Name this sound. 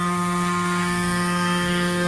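vehicle horn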